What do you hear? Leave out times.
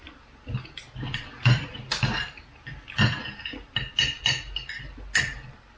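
Knife and fork clinking and scraping against a dinner plate while cutting food: a string of irregular light clinks.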